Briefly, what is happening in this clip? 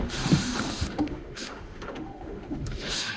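Water splashing against a small boat's hull in short hissy bursts, with scattered mechanical clicks from a spinning reel being wound against a hooked fish.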